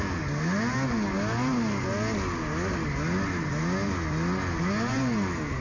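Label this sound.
snowmobile engine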